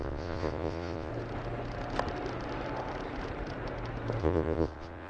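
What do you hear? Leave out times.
Renault 19 1.4 Energy's four-cylinder engine pulling steadily, heard from inside the cabin with road noise and scattered light knocks.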